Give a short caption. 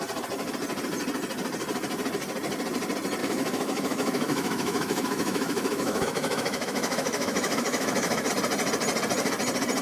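Toy electric train's motor and gearing whirring with a fine, rapid rattle as it runs steadily along plastic track.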